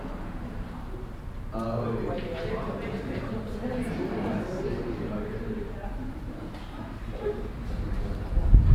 basel, schönaustrasse, hotel, foyer
hotel foyer morgens in der auscheckzeit, internationales publikum, schritte, rollkoffer, mobiltelephone, computerpiepsen
soundmap international
social ambiences/ listen to the people - in & outdoor nearfield recordings